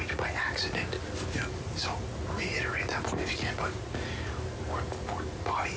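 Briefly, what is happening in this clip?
People whispering to each other in hushed, breathy voices over a steady low room hum.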